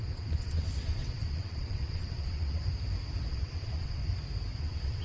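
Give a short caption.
Insects trilling steadily at one high pitch over a constant low rumble.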